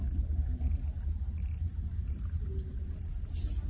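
Crown of a Winner Factor self-winding mechanical watch being hand-wound clockwise: faint, irregular ticking of the winding mechanism over a low steady hum.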